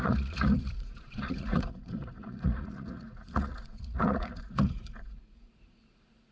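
A freshly landed sierra (snoek) thrashing on a sit-on-top kayak, its body slapping and knocking against the hull in a run of irregular thumps that stops about four and a half seconds in.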